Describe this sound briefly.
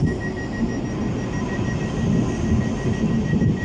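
Siemens Desiro HC double-deck electric multiple unit (class 462) pulling out past the platform. Its wheels clack over rail joints and points under a steady running rumble, with a steady high whine over the top.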